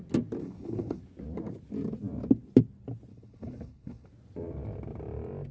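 Knocks, clicks and rustling of someone climbing into a Chevrolet Tavera through the open driver's door, with sharper knocks about half a second and two and a half seconds in. A steady rushing noise runs for about a second near the end and stops suddenly.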